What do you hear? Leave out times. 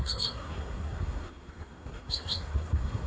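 Small birds chirping in short, high, repeated calls, several in quick pairs, over a low rumble.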